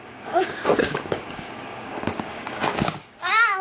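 A toddler's voice: short vocal sounds early on and one clear high-pitched call near the end, with a few sharp clicks in between.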